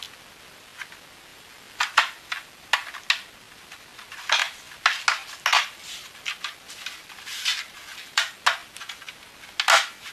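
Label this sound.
projector parts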